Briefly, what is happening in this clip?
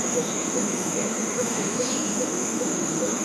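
Insects trilling in one steady, unbroken high-pitched drone.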